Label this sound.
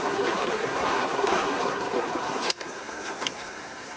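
electric drill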